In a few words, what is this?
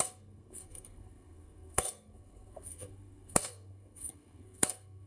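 engine valve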